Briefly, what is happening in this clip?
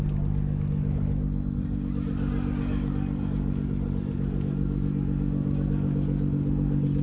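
Nissan GT-R50 by Italdesign's twin-turbo 3.8-litre V6 idling steadily at a constant pitch.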